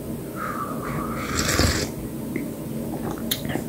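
A faint sip of coffee from a glass mug: a soft, short slurp about one and a half seconds in, followed by a few small mouth clicks near the end.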